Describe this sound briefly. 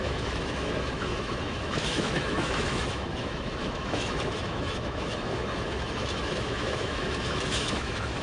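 Railway wagon's bogie wheels rolling along jointed track, heard right at the wheel.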